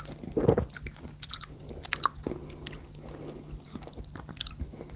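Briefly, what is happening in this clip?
Close-miked chewing and biting of meat-and-rice stuffed green peppers, with wet mouth clicks and smacks throughout and a few louder moments. A steady low hum runs underneath.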